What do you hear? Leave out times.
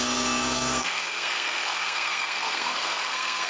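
Airbrush compressor humming steadily.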